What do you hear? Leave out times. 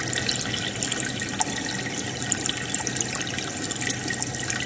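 Aquarium filter and air bubbles: water bubbling and splashing steadily, with a faint steady hum underneath.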